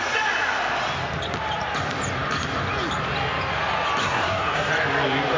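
Arena game sound during live basketball play: steady crowd noise in a large hall, with a basketball bouncing on the hardwood court.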